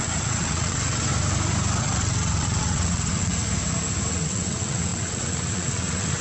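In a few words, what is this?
vehicle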